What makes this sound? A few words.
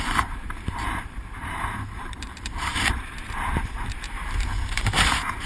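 skis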